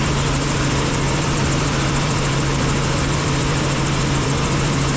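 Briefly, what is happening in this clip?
Helicopter in flight: loud, steady engine and rotor noise with a strong low hum that does not change.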